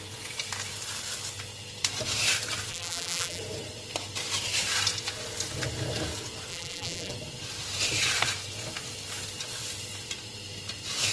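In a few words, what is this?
stirring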